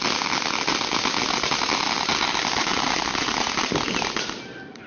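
Ground fountain firework spraying sparks with a loud, dense crackling hiss that dies away about four and a half seconds in as the fountain burns out.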